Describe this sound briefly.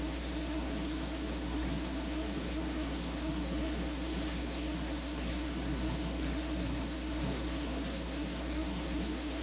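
Steady electrical mains hum, several pitches stacked together, over a constant hiss, the noise floor of the recording setup.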